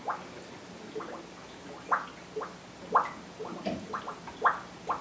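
Distilled water draining through a filling funnel into a PC watercooling loop's reservoir, gurgling in short, irregular glugs about two a second as air from the loop bubbles back up: the loop is filling and bleeding air. A faint steady hum runs underneath.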